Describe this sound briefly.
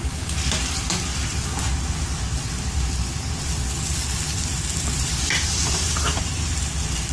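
Scrambled eggs and diced tomatoes sizzling in a non-stick frying pan while being stirred with a wooden spatula, which gives scattered sharp clicks and scrapes against the pan. A steady low hum runs underneath.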